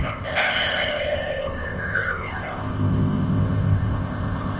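A rooster crowing once: one long call lasting about two and a half seconds that falls in pitch at its end, over a steady low hum.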